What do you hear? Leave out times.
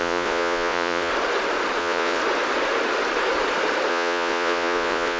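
Wide river flowing, a steady even rush of moving water with no breaks or changes.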